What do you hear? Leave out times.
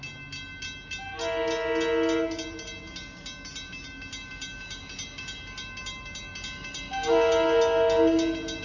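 Shore Line East train's Mafersa cab-car horn sounding the grade-crossing signal: two long blasts, a short one and a final long one, over the steady ringing of a crossing bell. Afterwards the train rolls past, its wheels running over the rails.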